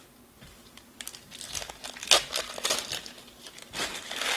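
Foil wrappers of Panini Prizm baseball card packs crinkling and tearing as they are opened by hand, in short scattered crackles after a quiet first second, with a longer crinkle near the end.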